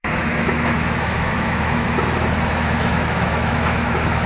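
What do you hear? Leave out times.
Commercial ice maker running with a steady low machine hum.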